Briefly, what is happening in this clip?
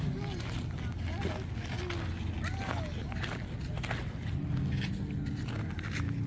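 Indistinct voices of people talking in the background, over a steady low rumble, with scattered short clicks throughout.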